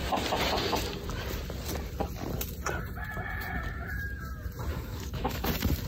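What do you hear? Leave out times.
Chickens clucking in a quick run of short calls.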